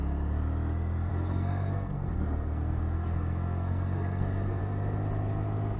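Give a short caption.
Honda MSX125SF's single-cylinder engine running on the move, with wind and road rush.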